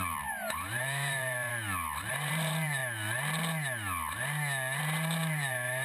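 Electric motor and propeller of an RC trainer airplane, rated 925 W and 800kv, starting abruptly and running with a whine that rises and falls in pitch several times as the throttle is worked up and down. The propeller is heard close up, from directly behind it.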